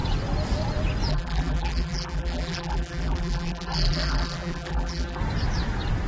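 Several wild birds chirping and calling: many short, quick-falling high notes, a run of repeated lower notes, and one harsher call about three and a half seconds in, over a steady low rumble of outdoor background noise.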